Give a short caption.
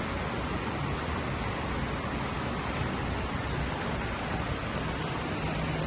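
Waterfall: a steady rush of falling water.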